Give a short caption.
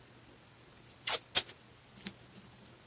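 Washi tape being pulled off its roll and torn by hand.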